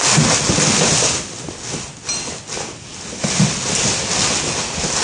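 Chihuahua puppies' claws pattering and skittering on a laminate floor as they play, mixed with the crinkly rustle of a disposable puppy training pad being tugged and trampled. It eases off briefly around the middle.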